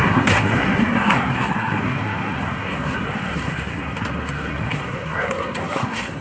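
Street traffic noise, a vehicle rumbling past and fading away.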